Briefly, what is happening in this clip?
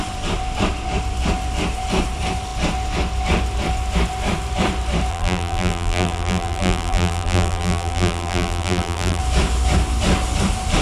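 JNR Class C58 steam locomotive hauling the SL Ginga up a steep grade, working slowly with a rhythmic chuff of exhaust over a low rumble.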